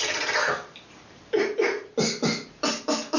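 Mouth beatboxing imitating a drum kit. It opens with a drawn-out hissing, crash-like sound for about a second, and after a short pause a quick run of punchy drum hits follows, about four a second.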